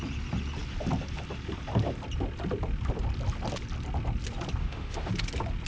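Water lapping against the hull of a small boat, with short splashes and clicks that grow thicker near the end as a small speckled trout is reeled up to the boat and swung out of the water.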